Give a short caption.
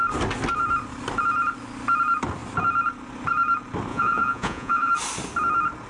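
E-Z Pack rear-loader garbage truck's diesel engine running with a steady drone.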